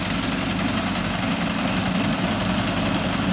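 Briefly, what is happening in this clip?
Fiat tractor's diesel engine running steadily as it drives a front-mounted reaper through standing wheat, with the noise of the reaper cutting the crop. It grows steadily louder as the tractor comes closer.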